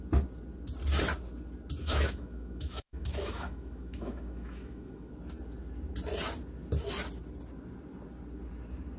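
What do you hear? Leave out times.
Vegetable peeler scraping down a raw carrot in repeated short rasping strokes, shaving it into ribbons against a plastic cutting board.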